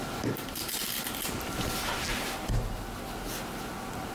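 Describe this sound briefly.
Handling sounds of cotton fabric being pinned with straight pins on a cutting mat: light rustling and small clicks.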